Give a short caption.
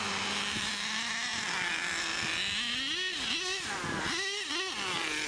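Nitro engine of an HPI Savage X RC monster truck, a K5.9, revving up and down in quick repeated bursts as the truck is driven.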